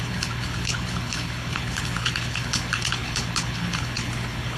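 Plastic spoon clicking against a small plastic container while stirring sticky glue-and-laundry-soap slime: a run of quick, irregular clicks, thickest in the middle.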